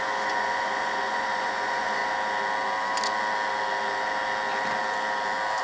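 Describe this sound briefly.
Small electric motor and fan of a homemade plastic-bottle air filter running steadily: a constant whine made of several high tones, with a couple of faint clicks.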